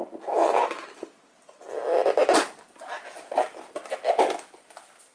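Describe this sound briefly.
Plastic shrink-wrap being torn off a cardboard kit box and the box opened, with plastic packaging crinkling and rustling in irregular bursts. A few sharper knocks come in the later part.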